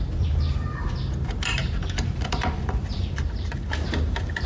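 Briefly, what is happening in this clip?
Hands fitting parts into a disc player's sheet-steel chassis: irregular clicks and knocks as components are pressed onto the power board and the disc-loading mechanism is seated, over a low rumble.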